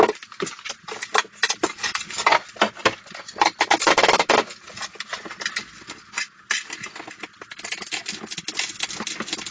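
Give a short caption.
Worktop joint bolts being done up by hand from beneath the cabinet: irregular metallic clicking and rattling of the bolts and tool.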